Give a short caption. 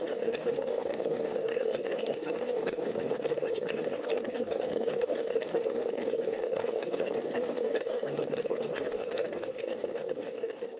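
Kelle paça soup bubbling at the boil in a metal bowl: a steady bubbling with many small pops.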